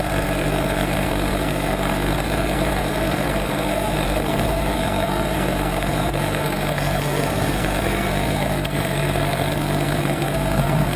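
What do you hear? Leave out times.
John Deere 770 compact tractor's diesel engine running steadily.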